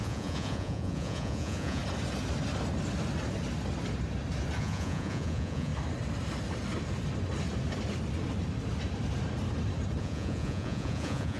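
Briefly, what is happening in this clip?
Freight train of covered hopper cars rolling steadily past, a continuous low rumble with wheels clacking over the rail joints.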